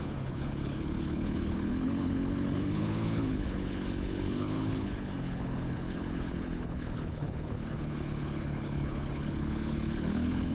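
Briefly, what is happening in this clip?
Four-stroke 450 enduro dirt bike engine under way, its pitch climbing and dropping again several times as the throttle is opened and rolled off.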